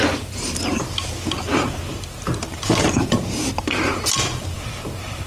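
Mostly quiet, with a few faint metal clicks and taps as a socket and long-handled wrench are fitted onto a motorcycle cylinder head bolt; the sharpest tap comes about four seconds in.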